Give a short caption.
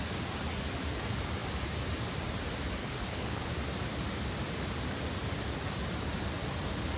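Steady rush of river water pouring over a low weir and running over rocks, an even noise with no pauses.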